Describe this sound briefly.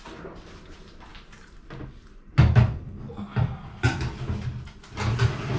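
Irregular knocks, thumps and rustling of kitchen handling: a heavy roast suckling pig on a wooden cutting board being shifted over aluminium foil on the counter.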